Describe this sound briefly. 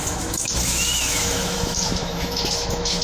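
A sensor faucet in a commuter railcar's restroom running water into the sink, over the railcar's steady running rumble.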